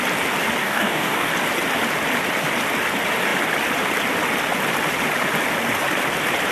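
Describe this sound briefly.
A shallow, rocky river running over stones.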